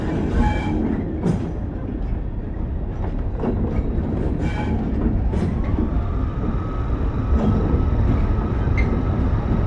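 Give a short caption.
Class 73 electro-diesel locomotives and tank wagons rolling slowly through a yard: a steady low engine-and-wheel rumble.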